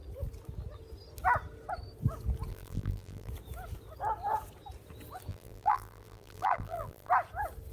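Dog giving repeated short, high whines and yips, coming closer together in the second half.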